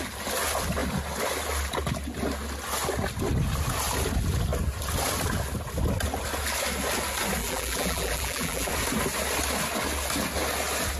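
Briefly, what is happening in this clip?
Horses pawing at a muddy rainwater puddle with their front hooves, splashing water and mud over and over.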